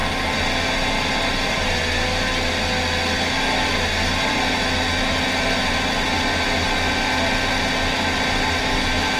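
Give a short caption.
John Deere 750K crawler dozer's six-cylinder diesel engine running steadily under load as the blade pushes dirt, heard from inside the cab.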